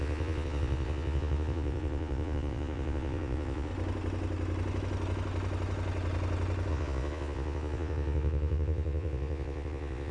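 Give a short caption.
KTM 1190 Adventure's LC8 V-twin engine idling steadily, with no revs.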